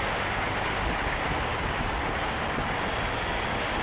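Honda CB750's air/oil-cooled inline-four engine running steadily at cruising speed in top gear, heard from the saddle under a constant rush of wind and wet-road noise.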